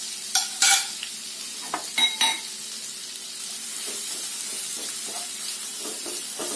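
Chopped onion sizzling in hot butter and oil in a nonstick frying pan, stirred with a wooden spatula. A few sharp clatters and scrapes come in the first two and a half seconds, then a steady sizzle with soft scraping of the spatula.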